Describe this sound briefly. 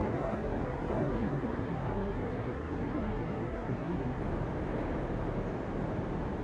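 Lincoln Mark VIII's 4.6-litre V8, heard from outside on the hood: a steady low rumble with the car stopped.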